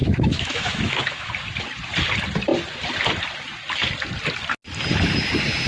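Wind buffeting the microphone over open water: a gusty, uneven low rumble, with a brief cut-out about five seconds in.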